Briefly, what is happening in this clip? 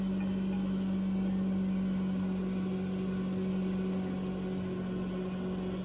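Belt-driven wood grinding machine running steadily while it grinds wood chips into sawdust: a constant motor hum under a dense, rushing grinding noise.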